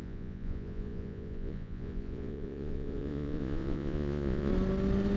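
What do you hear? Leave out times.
Big-displacement motorcycle engine pulling hard.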